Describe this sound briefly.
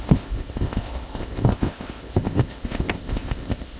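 Irregular knocks, clicks and thumps as the floor panels of an inflatable PVC boat are handled and pushed into place. A steady low rumble of wind on the microphone runs underneath.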